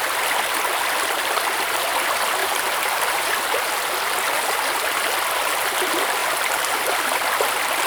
成功里, 埔里鎮, Nantou County - Upstream
stream, Upstream
Zoom H2n MS+XY
Nantou County, Taiwan, 20 April 2016